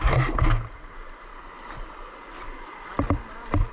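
Shallow river water running over rocks, a steady rush, with a few loud dull thumps in the first second and three sharp knocks a little before the end.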